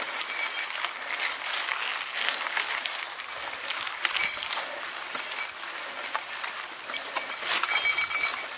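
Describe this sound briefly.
Mountain bike riding over a rough dirt trail: tyres crunching over dirt and grit and the bike rattling.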